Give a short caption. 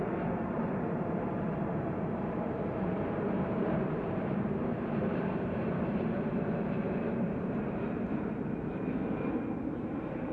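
Boeing 777-300 airliner on final approach, its twin turbofan engines at approach power.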